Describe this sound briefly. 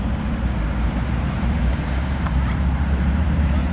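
Road traffic noise.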